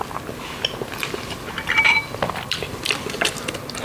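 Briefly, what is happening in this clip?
Close-miked chewing and biting of soft spicy pig brains in chili oil.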